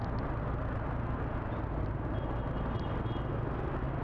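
Steady engine and road noise of a motorbike riding through dense scooter traffic, heard from on board, with a faint high tone briefly around the middle.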